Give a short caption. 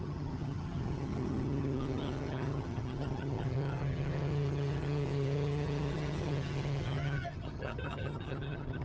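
Mercury Marauder's modified 4.6-litre V8 under hard acceleration, heard from inside the cabin.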